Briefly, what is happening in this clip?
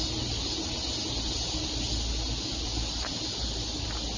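Steady hiss of rain falling outdoors, with a low, uneven rumble of wind on the phone's microphone.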